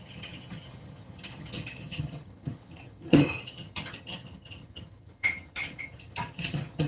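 Wire bail and metal fittings of a swing-top bottle cap clicking and clinking against a glass wine bottle as the cap is fitted by hand: scattered sharp clicks, busiest in the last few seconds.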